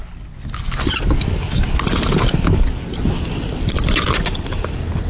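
A hooked bass being reeled in and swung aboard a bass boat: several sharp splashes and knocks, the strongest about three and a half seconds in, over a low steady hum.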